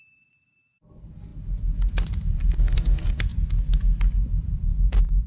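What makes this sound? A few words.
sound effect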